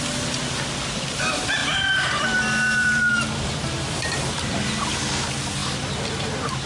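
A rooster crows once, about one and a half seconds in, a call of roughly two seconds ending on a long held note, over a steady low hum.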